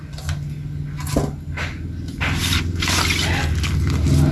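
Scratchy, crackling handling noises with several sharp clicks from work on an LCD panel and its plastic polarizing film, over a steady low hum.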